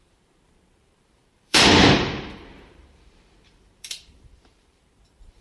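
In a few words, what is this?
revolver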